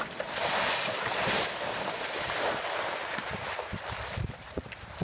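Rock blasting on a cliff face: a loud rush of rumbling noise after the explosive charge, then many irregular thuds and knocks of rock and debris coming down the slope.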